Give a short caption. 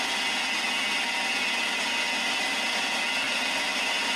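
Milling machine cutting a slot with a four-flute end mill, under the steady hiss of a light compressed-air jet blowing the chips out of the cut.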